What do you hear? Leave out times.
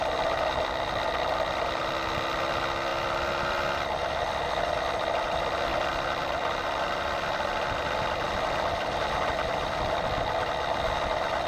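Small engine of a motorized bicycle running steadily at cruising speed, heard from on the bike itself.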